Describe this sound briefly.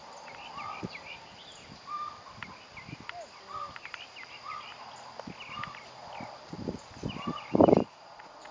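Birds chirping and calling over a faint steady high insect drone.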